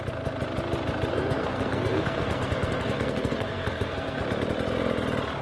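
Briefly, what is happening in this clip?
Hard enduro dirt bike engines revving up and down under load on steep, rough trail sections.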